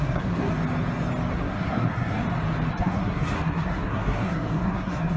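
Steady interior hum of a tram, with a constant low drone and an even rumble.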